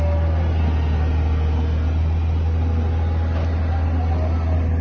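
Tata Hitachi EX200 crawler excavator's diesel engine running with a steady, loud low drone while the boom and bucket scoop and lift soil.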